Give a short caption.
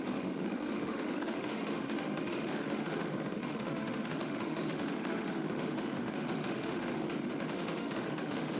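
Freshly rebuilt Buran snowmobile RMZ-640 two-stroke twin engine running steadily with no exhaust pipe or muffler fitted, on a carburettor with no cables or choke and roughly set ignition.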